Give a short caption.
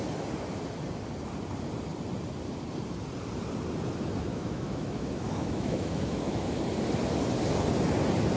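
Ocean surf.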